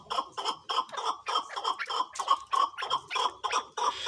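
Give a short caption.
Chukar partridges calling.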